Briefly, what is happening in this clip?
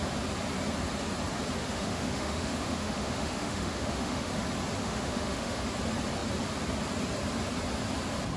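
Steady, even rushing of falling water, unbroken throughout.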